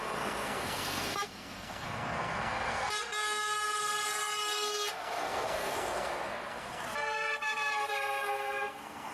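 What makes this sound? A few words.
truck horn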